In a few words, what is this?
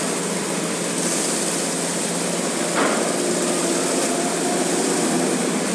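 go-kart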